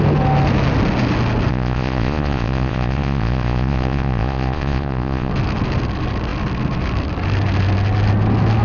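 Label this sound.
motorcycle engine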